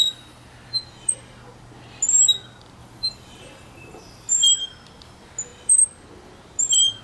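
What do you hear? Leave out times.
Toddler bucket swing squeaking in time with its swinging.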